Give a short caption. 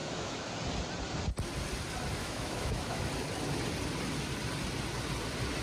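Istobal M'NEX 22 rollover car wash's spinning brushes scrubbing a car amid water spray: a loud, steady rushing wash.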